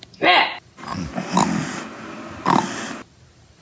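Pug dog close to the microphone: a short call about half a second in, then a couple of seconds of noisy snuffling breath with two more short calls, stopping a little after three seconds.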